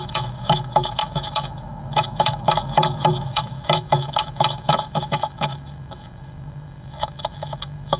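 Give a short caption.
A great tit moving about inside a wooden nest box.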